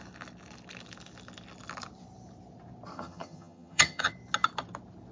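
Teaware clinking: a cluster of sharp clinks about three and a half seconds in, the first ringing briefly, as the pot and cups are handled to brew another infusion. A faint hiss comes before it.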